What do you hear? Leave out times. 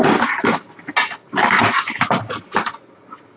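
Foil trading-card pack wrappers being torn open and crinkled, in repeated bouts of crackling with short pauses between.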